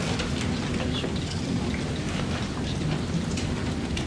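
Steady background hiss of a large meeting room, with faint scattered clicks and rustles.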